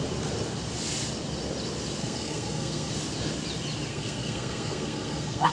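Steady low outdoor background noise with a few faint high bird chirps, then one short rising squeak from a pet parakeet near the end.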